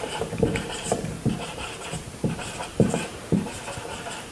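Marker writing on a whiteboard: a string of short, scratchy, squeaky strokes as a word is written out, with one louder stroke near the end.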